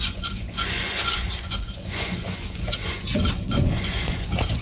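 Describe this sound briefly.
Ferret kits eating from a shared dish of milk and meat chunks: faint, scattered eating noises and rustling in wood shavings.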